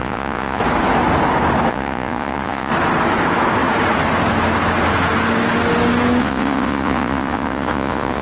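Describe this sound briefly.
Steady traffic noise from cars passing on a wide multi-lane city road.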